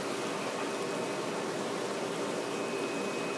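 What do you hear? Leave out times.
Water running steadily from inflow pipes and splashing into fish-rearing tanks, with a faint steady hum underneath.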